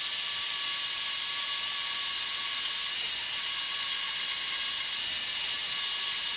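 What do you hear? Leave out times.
Band saw cutting thin steel plate: a steady whine and hiss from the blade and motor.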